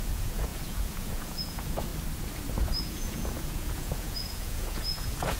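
A small bird repeating a short, high chirp about once a second, faint over quiet outdoor ambience, with soft footsteps and a sharper tap near the end.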